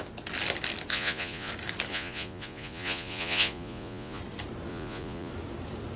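Clear plastic wrapper on a stack of game cards crinkling and crackling as it is handled and pulled open. The crackles come thick and uneven, then stop about three seconds in.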